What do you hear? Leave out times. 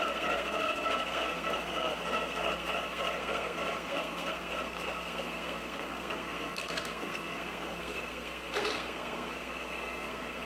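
Milling machine running as a spiral end mill is fed into 4140 steel, cutting one flat of a hex.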